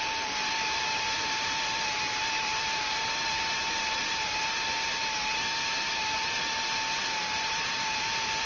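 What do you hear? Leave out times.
Classic Ford Bronco engine idling steadily.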